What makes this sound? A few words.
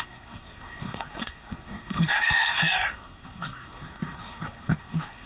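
chicken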